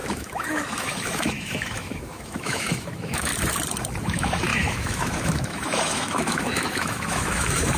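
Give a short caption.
Wind and choppy water slapping around a Sea-Doo Trophy fishing jet ski, rising and falling unevenly.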